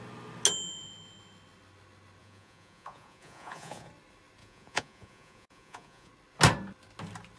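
Microwave oven's running hum cuts off and its timer bell rings once, a bright ding fading over about a second, marking the end of the heating cycle. Then the door is opened with a few latch clicks and shut with a loud thump.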